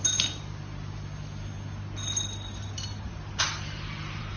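Small metal and plastic parts clinking and tapping as they are handled and fitted together, a few sharp clinks with a brief metallic ring, over a steady low hum.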